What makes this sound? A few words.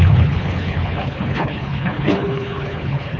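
truck engine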